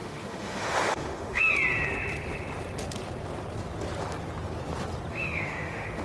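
Two long, high bird calls, each falling slightly in pitch: one about one and a half seconds in and a shorter one near the end, over a steady outdoor background. A brief rush of noise comes about a second in.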